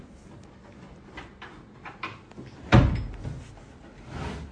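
Drawers of a wooden dresser being pulled open and pushed shut: a few light knocks, then one loud bang about three seconds in, with a softer rumble of sliding wood near the end.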